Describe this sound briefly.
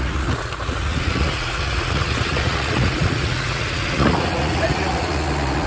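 Wind buffeting a phone's microphone held out of a moving car's window, over the car's road and engine noise, surging loudly several times.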